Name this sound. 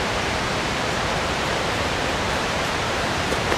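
creek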